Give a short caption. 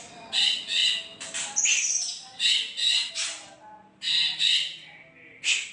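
Harsh, chattering 'kretekan' calls of a white-rumped shama and a greater green leafbird: loud bursts of rapid clicks and high chirps, repeated with short gaps. These are agitated calls that bird keepers play to provoke a caged bird into answering.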